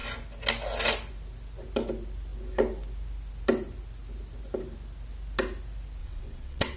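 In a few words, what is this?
magnet toy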